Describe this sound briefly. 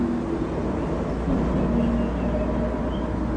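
A steady low engine drone with wavering hum tones runs underneath.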